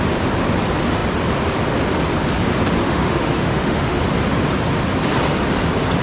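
Fast, muddy mountain river rushing over rocks at the bank: a steady, loud wash of white-water noise, with a short splash about four and a half seconds in.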